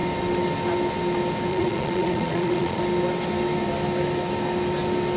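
Steady cabin noise of an Airbus A321 taxiing, with the jet engines at idle and the air-conditioning airflow under two steady hum tones.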